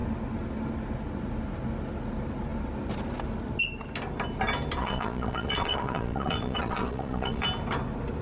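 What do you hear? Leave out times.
Steady background rumble.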